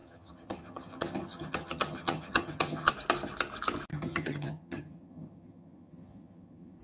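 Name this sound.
spoon stirring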